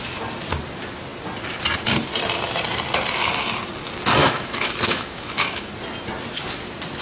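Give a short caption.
A large kitchen knife cutting through crisp oven-baked cheese toast on a wooden cutting board: scattered crunches of the toasted crust.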